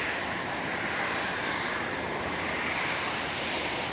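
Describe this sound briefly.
Steady city road-traffic noise with no single event standing out.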